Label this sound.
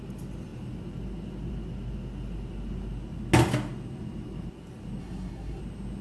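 spice jar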